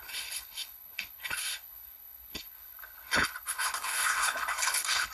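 Paper sticker sheets rustling and sliding over a cutting mat as they are handled. The rustling grows louder about three and a half seconds in as a sticker is picked at and peeled from its sheet, with one sharp tick near the end.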